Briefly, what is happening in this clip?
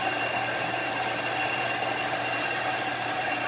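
Carpet-cleaning machinery running.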